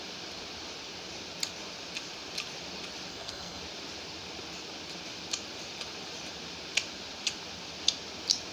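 Close-up eating sounds of a chicken curry leg piece: short wet mouth clicks and lip smacks while chewing, scattered and coming more often near the end, over a steady hiss.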